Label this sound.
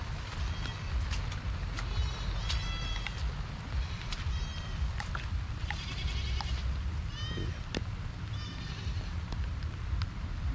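animal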